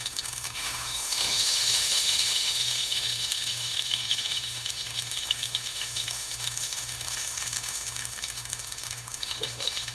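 Corn tortilla frying in hot oil in a nonstick pan, crisping into a tostada: a steady crackling sizzle that swells about one and a half seconds in.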